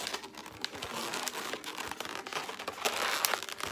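Inflated latex modelling balloons rubbing and crinkling against each other and against the hands as they are twisted and pushed into place, busiest about three seconds in.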